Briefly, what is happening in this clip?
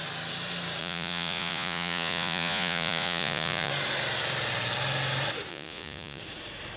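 Turbocharged diesel engine of a Super Farm class pulling tractor running hard under full load, pulling a weight-transfer sled. The engine pitch wavers up and down.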